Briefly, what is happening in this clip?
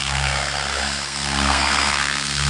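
Large RC helicopter flying 3D aerobatics.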